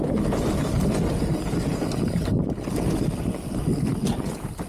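Mountain bike riding fast down a dirt singletrack: tyres rumbling and rattling over the uneven ground, with wind buffeting the microphone.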